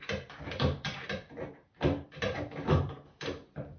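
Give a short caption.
Handling clatter as a thin wire hook is worked inside a Husqvarna chainsaw's plastic fuel tank through the filler opening: quick clicks, scrapes and knocks of metal wire on plastic, in bursts separated by short pauses.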